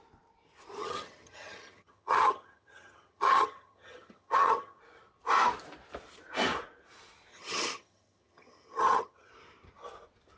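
A climber's short, forceful breaths, one on each hard move: about eight sharp exhalations spaced roughly a second apart.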